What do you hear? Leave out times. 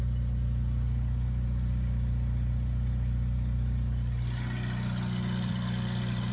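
Waukesha engine of a 1953 Kohler generator set running steadily at constant speed, with no exhaust system fitted.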